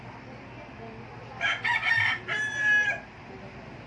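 A rooster crowing once, a call of about one and a half seconds in several short segments ending on a held note, near the middle.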